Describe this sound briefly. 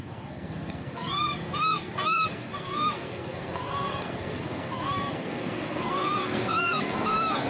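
Baby macaque calling over and over: runs of short arched coos broken by very shrill screams.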